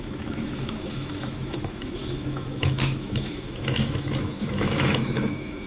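Wooden toy train rolling along wooden track as it is pushed by hand: a low, steady rumble of the wheels with two sharp clicks about a second apart partway through.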